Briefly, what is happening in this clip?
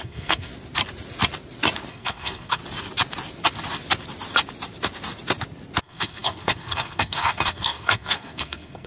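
Wooden pestle pounding chillies and garlic in a stone mortar.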